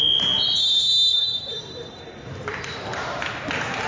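Referees' whistles: two steady, shrill blasts that overlap, the second slightly higher in pitch, stopping play in an indoor basketball game. Together they last about a second and a half from the start, followed by court noise of shoes and players.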